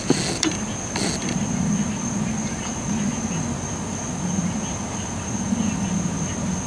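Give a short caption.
A steady, high-pitched insect drone runs throughout.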